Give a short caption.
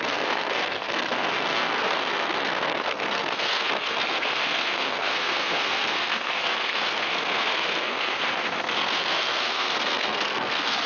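Strong sea wind rumbling on the microphone over the steady rush of breaking surf on a rough sea.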